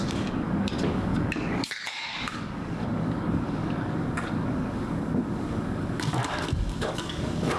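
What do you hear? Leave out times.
A person eating a persimmon and handling a drink: irregular clicks, knocks and mouth noises over a steady low hum.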